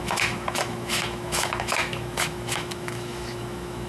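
Small sharp clicks and taps of a camera lens being handled and fitted onto a mirrorless camera body, irregular and about a dozen in the first three seconds, then stopping.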